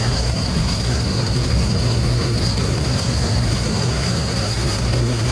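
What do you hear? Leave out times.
Steady loud rush of air and the drone of the tow plane's engine, heard from inside a glider cockpit during the tow climb, with a thin high steady whine over it.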